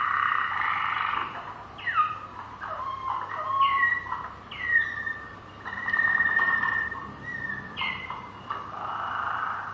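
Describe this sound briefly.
Malinois Waterslager canary singing a continuous run of clear whistled phrases: held notes, repeated falling glides and quick rolling trills, with short breaks between phrases.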